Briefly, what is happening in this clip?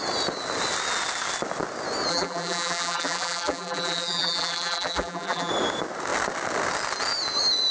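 Aerial fireworks going off in rapid succession: dense bangs and crackling.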